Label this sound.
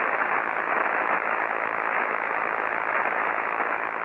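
TV static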